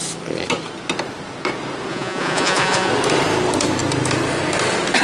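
Switch on a Pioneer double-cassette radio being slid back and forth after a spray of cleaner: irregular clicks and scratchy crackling, densest in the middle, with one louder burst near the end. The crackle is the sign of dirty, rusty switch contacts.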